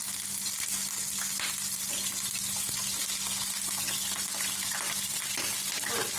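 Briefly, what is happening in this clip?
Halved eggplants frying in hot oil in a nonstick pan.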